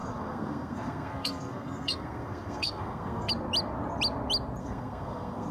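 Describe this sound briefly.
Newly hatching chicken chick peeping from inside its cracked shell.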